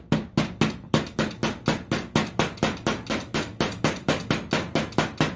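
Hammer tapping a steel wheel bearing's outer race to drive it into the front steering knuckle of a Hisun 700 side-by-side. The light, sharp taps come evenly, about five a second, worked all around the race to seat the bearing square in its bore.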